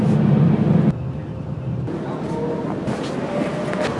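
Cabin noise inside a coach bus: a steady rumble and hiss. A louder low hum during the first second drops away abruptly.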